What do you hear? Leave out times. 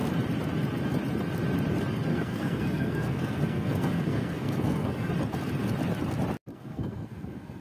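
Motorcycle engine running as it is ridden along a dirt track.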